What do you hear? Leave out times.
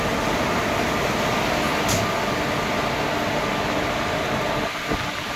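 Indian Railways electric locomotive's machinery running with a loud, steady, even whirr, heard from right beside the loco.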